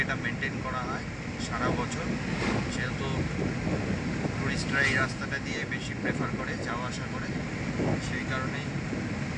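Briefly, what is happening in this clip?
Inside a moving car's cabin: steady engine and tyre hum on the road.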